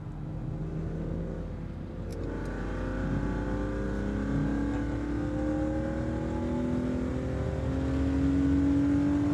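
BMW Z4 M Coupé's naturally aspirated 3.2-litre straight-six with an Eventuri intake, heard from inside the cabin under hard acceleration. After a couple of seconds of steadier running, the engine note climbs steadily in pitch and grows louder, then drops suddenly near the end.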